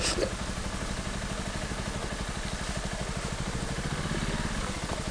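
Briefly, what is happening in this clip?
Honda CRF250L's single-cylinder engine running steadily at low speed, a fast even putter, with the bike crawling slowly in a low gear over a rough dirt track.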